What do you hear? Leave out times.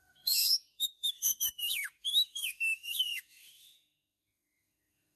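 Oriental magpie-robin (kacer) singing in four loud bursts of rapid, sharp whistled notes, with short quieter pauses between.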